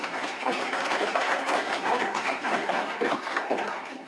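Audience applauding, a dense patter of clapping that fades away near the end.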